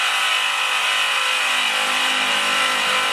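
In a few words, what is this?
grinding mill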